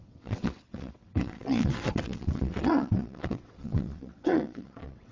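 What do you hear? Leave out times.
A man grunting and straining while he shoves and bangs at a ceiling panel overhead.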